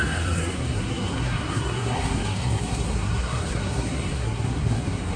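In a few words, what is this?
siren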